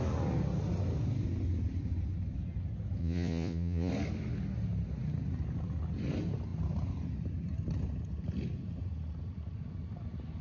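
Motorcycle engine running steadily at low road speed, heard from on the bike itself, with a few brief whooshes of wind noise on the microphone.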